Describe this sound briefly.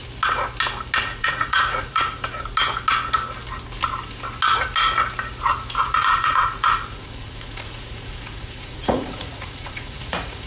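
A metal spoon clinks and knocks repeatedly against a jar and the wok as crushed fresh garlic is scraped into hot oil for a tarka.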